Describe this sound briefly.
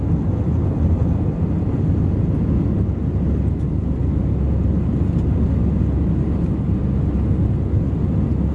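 Airbus A320 engines and rushing air heard from inside the passenger cabin during the climb after take-off: a steady, deep cabin roar without change.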